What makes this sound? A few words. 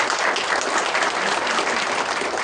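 applause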